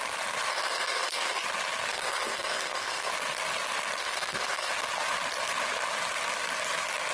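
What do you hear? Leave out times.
Steady rain hissing, with many single drops tapping sharply on the tarp overhead.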